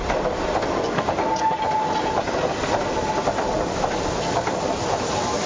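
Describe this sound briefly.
Small industrial saddle-tank steam locomotive passing close by, its wheels clattering over the rails, with a hiss of steam.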